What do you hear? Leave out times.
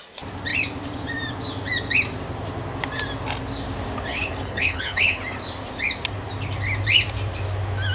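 Small aviary birds chirping: many short, high calls scattered throughout, over a low steady hum.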